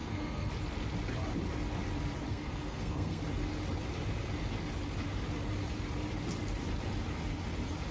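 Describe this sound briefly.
Steady low rumble of bakery machinery running, with a faint constant hum.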